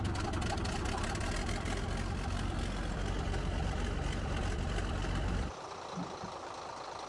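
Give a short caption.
A 1965 Caterpillar D8H bulldozer's six-cylinder diesel engine running steadily.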